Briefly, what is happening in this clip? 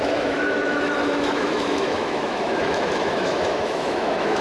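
ED4MKU electric multiple unit pulling away past at close range: a continuous rumble of steel wheels on rail with uneven clatter over the rail joints.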